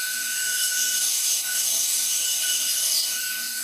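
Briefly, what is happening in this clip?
Handheld high-speed rotary tool cutting through a plastic car bumper: a steady high motor whine over a rasping cutting hiss.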